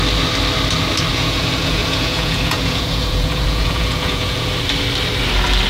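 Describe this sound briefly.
N gauge model trains running on the track: a steady small-motor hum with scattered light clicks of wheels over the rail joints.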